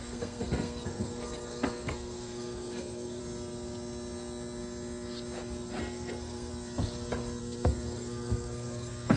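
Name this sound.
mains hum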